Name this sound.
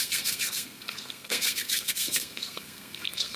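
food handling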